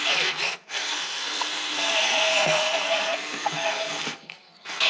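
Cordless drill boring a hole into a wooden gate post: a short burst, then a steady run of about three seconds, and another brief burst near the end.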